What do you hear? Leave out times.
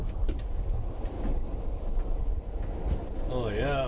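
Voices talking indistinctly in a few short stretches over a steady low rumble of wind on the microphone, with a few sharp knocks.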